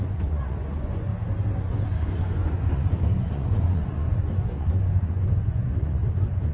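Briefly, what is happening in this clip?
City street ambience.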